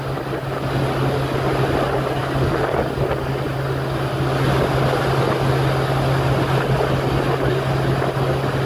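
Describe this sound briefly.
The Carnival Valor's wake rushing and churning behind the stern, over a steady low hum from the ship, with wind buffeting the microphone.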